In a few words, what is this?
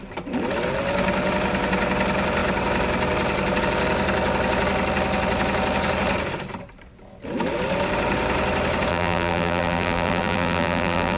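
machine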